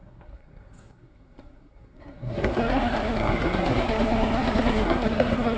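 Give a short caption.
Domestic sewing machine stitching seams.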